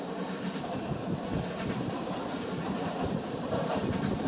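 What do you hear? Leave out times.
Freight train of tank cars rolling past close by.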